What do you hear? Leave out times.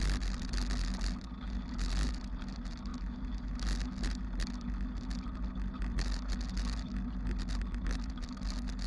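Bicycle riding noise: a loud steady low rumble with a constant hum, broken by frequent short rattles and knocks as the bike goes over bumps.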